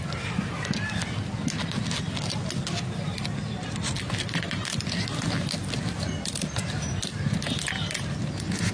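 Scissors cutting through the shell of a cooked lobster tail: an irregular run of sharp cracks and clicks, thickest from about three and a half to eight and a half seconds in, over a low steady hum.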